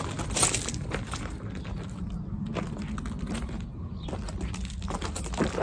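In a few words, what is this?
footsteps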